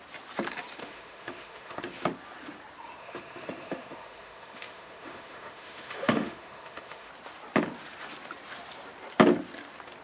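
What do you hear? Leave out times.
Yellow bamboo poles knocking hollowly and rope rustling as the poles are lashed together with jute twine.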